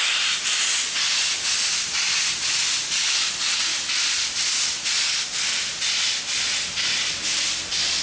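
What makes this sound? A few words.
steam locomotive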